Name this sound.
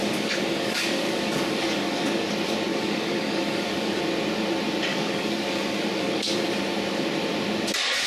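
excavator engine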